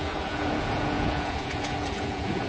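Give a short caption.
Concrete pump truck's diesel engine running steadily at idle.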